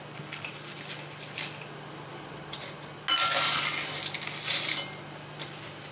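A spoon digging into crisp fried shallots in a glass jar: dry crackling and rustling in short clusters, with a louder, sudden clinking clatter about three seconds in.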